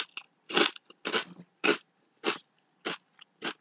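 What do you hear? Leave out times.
A crinkle-cut kettle-cooked potato chip being bitten and chewed close to the microphone.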